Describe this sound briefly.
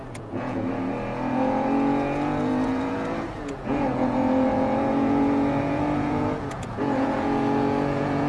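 Train accelerating.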